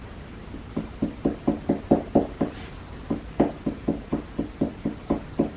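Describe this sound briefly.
Water-based marker tip tapped rapidly onto paper on a wooden tabletop, dotting in texture.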